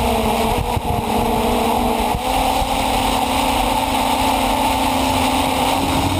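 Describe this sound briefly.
FPV quadcopter's electric motors and propellers whining, heard from the GoPro on board, over wind noise on the microphone.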